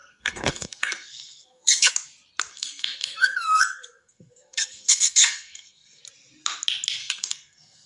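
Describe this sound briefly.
Indian ringneck parakeet squeaking and making sharp clicking sounds in scattered short bursts, with a few rising-and-falling chirps.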